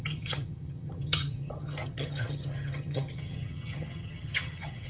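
Close-miked chewing with scattered soft mouth clicks, over a steady low hum.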